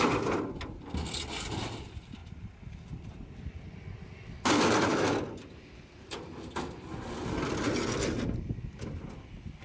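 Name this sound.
metal plates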